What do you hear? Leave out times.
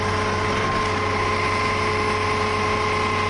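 Truck-mounted concrete pump running steadily while it pumps concrete.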